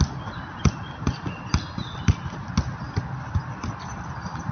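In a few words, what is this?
football touches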